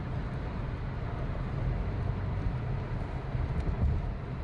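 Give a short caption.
Car driving at highway speed: steady low road and tyre rumble with engine drone, heard from inside the moving car.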